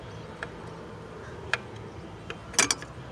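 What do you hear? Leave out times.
Upper radiator hose and metal thermostat housing being worked loose and lifted off the engine by hand: scattered clicks and knocks.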